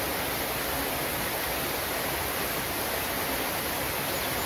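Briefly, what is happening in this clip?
Shallow rocky river rushing over boulders in small rapids: a steady, even rush of water.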